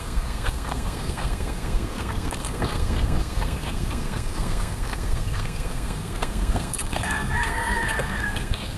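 Soft wet clicks and smacks of eating by hand: fingers mixing rice and tempe in a stone bowl, and chewing. A rooster crows once, about seven seconds in, lasting about a second.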